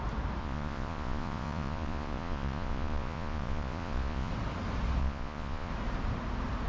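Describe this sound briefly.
Steady outdoor noise: wind rumbling on the camera microphone mixed with the hum of road traffic.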